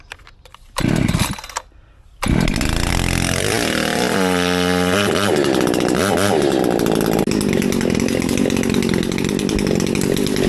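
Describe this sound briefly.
Echo two-stroke gas chainsaw being pull-started: a couple of short pulls on the starter cord.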